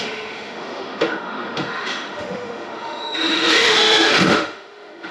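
Cordless drill running in one burst of about a second, driving a screw that joins two wooden vanity cabinet face frames. A few light knocks come before it.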